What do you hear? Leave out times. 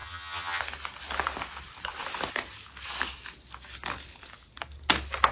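Dry, crumbly blocks of chalky white powder being crushed and crumbled.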